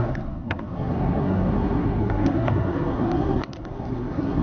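A Fiat car's engine running and its tyres on the road, heard from inside the cabin while driving, with a few short clicks. The sound drops in level suddenly about three and a half seconds in.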